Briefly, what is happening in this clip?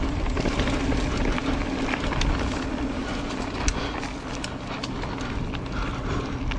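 Specialized Levo electric mountain bike ridden along a dirt singletrack. The mid-drive motor gives a steady hum under constant wind noise on the microphone, with clicks and rattles from the bike over the rough trail.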